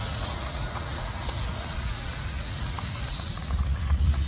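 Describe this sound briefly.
Wood fire under fish grilling on a wire rack, a steady hiss with a few faint crackles.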